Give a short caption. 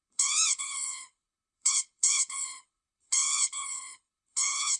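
Squeaky rubber dog toy squeezed over and over.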